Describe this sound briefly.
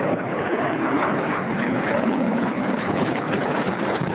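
Aircraft engine noise, loud and steady with some crackle throughout.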